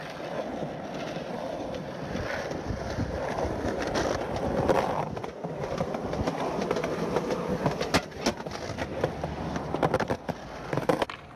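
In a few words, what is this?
skateboard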